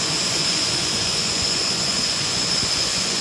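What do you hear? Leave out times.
Aircraft turbine engine running steadily: a constant high whine over a loud rushing noise, with no change in pitch or level.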